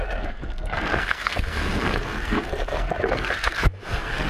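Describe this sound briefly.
Continuous rush and slosh of seawater around an underwater GoPro camera held just below the surface, muffled through its waterproof housing.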